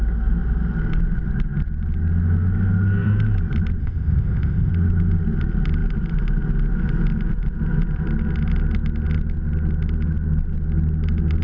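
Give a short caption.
Motorcycle engine running at road speed.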